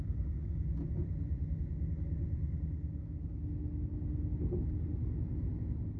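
Bus running along the road, a steady low rumble.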